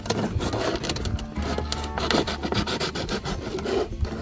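Folding knife blade sawing through the thin plastic wall of an 8-litre water bottle: a quick, continuous scratchy rasping as the blade works back and forth along the cut.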